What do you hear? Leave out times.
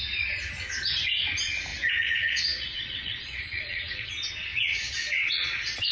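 Birds chirping and trilling, with many quick, high calls overlapping throughout.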